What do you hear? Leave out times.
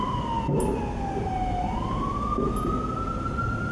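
A siren wailing.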